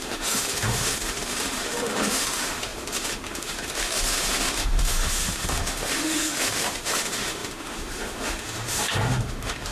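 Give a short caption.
Aluminium foil food containers and lids crinkling and rattling as they are filled and closed, with a steel ladle clinking in a steel bowl of curry: a steady run of irregular rustles and clinks.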